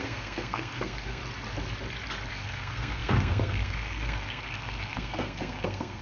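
Diced sausage deep-frying in a pot of hot oil: a steady sizzle with crackles, while a metal slotted spoon stirs it and knocks against the steel pot, loudest about three seconds in and again near five and a half.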